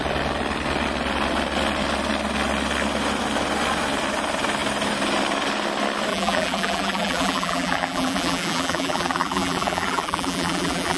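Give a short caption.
Single-engine turbine helicopter of the AS350/H125 type.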